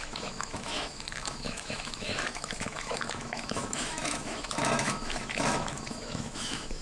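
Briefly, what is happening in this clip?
Golden retriever puppy eating soft, crumbly cooked fish eggs from a stainless steel bowl: irregular wet licking and chewing, with small clicks of its muzzle against the bowl.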